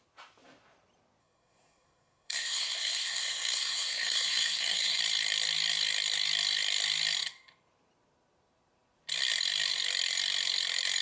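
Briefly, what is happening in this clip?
Bicycle rear-hub freehub ratcheting as the wheel spins freely, its pawls clicking so fast they run together into a steady buzz. It comes in two spells.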